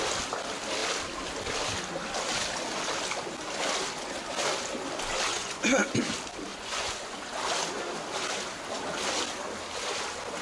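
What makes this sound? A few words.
wading footsteps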